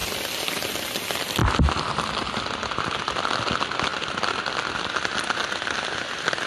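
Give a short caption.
Steady rain falling on wet ground and puddles.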